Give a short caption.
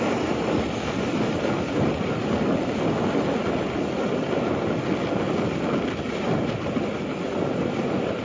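Riding a motorbike along a paved road.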